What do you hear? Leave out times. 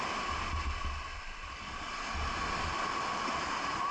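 Wind buffeting the microphone in uneven low gusts over a steady outdoor hiss, with a faint steady hum running through it.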